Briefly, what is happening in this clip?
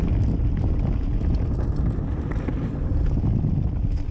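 Wind buffeting a GoPro Hero 5 Session's microphone as a Kona Process 153 mountain bike rides down a stony trail, with tyres crunching over loose stones and frequent small rattles and clicks from the bike.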